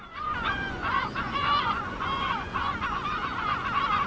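A flock of gulls calling, many short cries overlapping one another.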